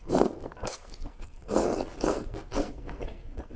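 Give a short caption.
Close-miked eating: a person biting and chewing noodles and other food from a soup bowl, with irregular crunches and mouth sounds picked up by a clip-on lavalier microphone.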